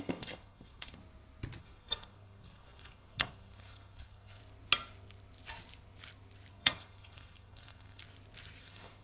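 Metal spoon stirring shredded cabbage and carrot with salad dressing in a bowl: soft rustling of the shreds with scattered clinks of the spoon against the bowl, three of them sharper.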